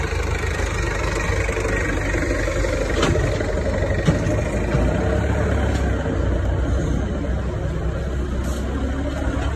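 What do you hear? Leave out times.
Forklift engine running.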